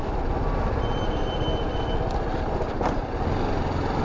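Motorcycle engine running at low speed, heard from a helmet-mounted mic. A thin high beep sounds for about a second starting a second in, and a sharp click comes about three seconds in.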